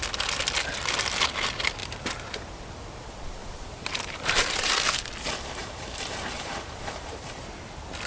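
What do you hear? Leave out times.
Plastic food packaging crinkling and rustling as it is handled, in irregular bursts.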